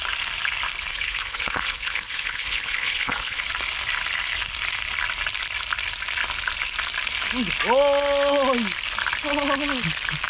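Chicken wings deep-frying in a pan of hot oil on a gas burner: a steady, dense crackling sizzle with the fat spitting hard. The cook puts the spitting down to rainwater getting into the fat.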